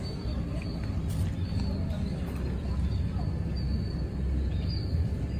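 Outdoor background: a steady low rumble with a few faint, scattered bird chirps.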